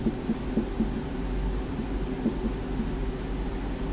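Dry-erase marker writing on a whiteboard: a series of short, faint strokes and small taps.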